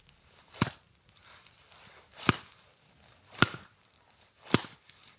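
Hatchet splitting short firewood logs on a chopping log: five sharp chopping strikes, about a second apart.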